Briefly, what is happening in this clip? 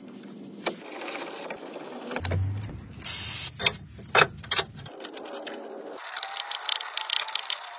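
Irregular metal clicks, knocks and clanks from hand tools and steel brake parts being handled while a brake rotor and caliper are worked on, coming in short separate bursts with brief quiet gaps.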